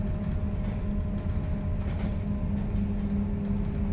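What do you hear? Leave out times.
Scania K230UB bus's diesel engine and ZF Ecomat 6HP502C automatic gearbox running at low speed, heard from inside the cabin: a steady low drone with a whine that slowly falls in pitch, and a few short rattles.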